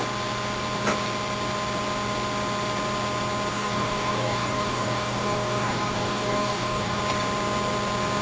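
Steady electrical mains hum with a layer of hiss from the recording setup, with a faint click about half a second in.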